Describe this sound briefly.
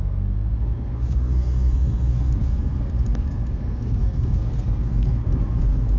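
Low, steady rumble of a car's engine and tyres on the road, heard from inside the cabin while driving.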